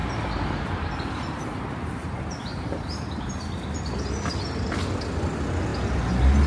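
Small birds chirping in short high notes while a motor vehicle approaches, its low rumble growing louder over the last two seconds or so.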